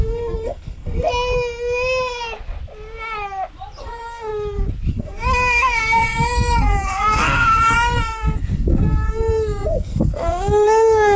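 A small child crying in a string of long drawn-out wails, the loudest and most strained one about seven seconds in.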